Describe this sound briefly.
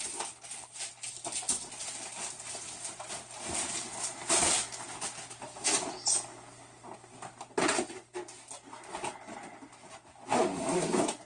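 Cardboard box being opened by hand: tape slit, flaps and cardboard pulled apart, packing rustling.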